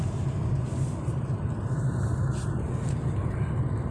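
Car driving on a rain-wet road, heard from inside the cabin: a steady low rumble of engine and tyres.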